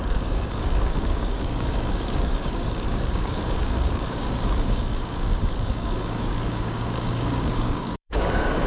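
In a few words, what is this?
bicycle riding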